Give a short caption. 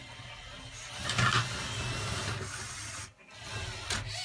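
LEGO Mindstorms robot's electric motors whirring and its plastic gears clicking as it drives and works its attachments. It stops and starts again a few times.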